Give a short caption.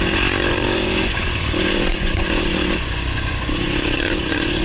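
Motorcycle engine running under way, its revs rising and falling.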